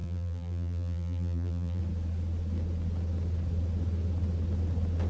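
Steady low electrical hum with faint hiss, the background noise of an old optical film soundtrack, with a faint click about four and a half seconds in.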